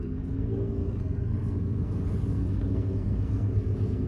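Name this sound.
engine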